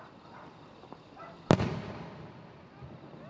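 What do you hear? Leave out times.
Aerial firework shells bursting.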